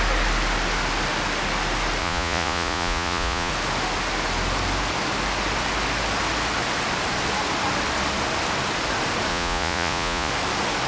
Soundscapes > Urban
Rainstorm and loud thunderclap on a French suburb. This recording has been made from the balcony of my flat, located in Nanterre (western suburbs of Paris, France). As it was the end of summer, a strong rainstorm came suddenly. I just had the time to set the recorder on the balcony : First, one can hear heavy rain with some cars passing by in the wet street, and at #00:57, a very loud thunderclap strikes on the left. Then, the storm continues, with more distant thunderclaps and rain becoming gradually lighter, while some vehicles and some passers by’s voices can be heard. Recorded in August 2025 with a Zoom H5studio (built-in XY microphones). Fade in/out applied in Audacity.